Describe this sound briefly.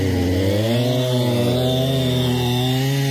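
Chainsaw running hard as it cuts up a fallen tree, its engine note wavering up and down under load.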